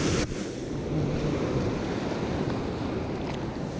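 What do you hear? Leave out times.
Ocean surf washing up the sand in a steady rush of breaking waves and foam, with wind buffeting the microphone.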